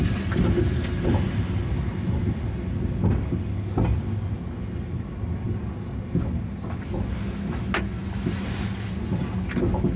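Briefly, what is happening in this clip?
TGV heard from inside the driver's cab, rolling slowly into the station.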